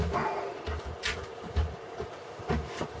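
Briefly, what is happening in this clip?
Plastic building bricks clicking and rattling as pieces are picked out and pressed together.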